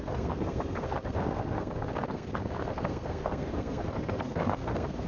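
Steady, loud noise of aircraft engines and rushing air inside a military transport plane's cabin, with wind buffeting the microphone.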